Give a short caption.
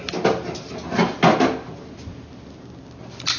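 A long utility lighter being handled while lighting a candle: soft clicks and rustles.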